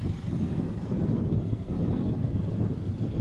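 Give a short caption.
Wind rumbling on the microphone at an outdoor cricket ground.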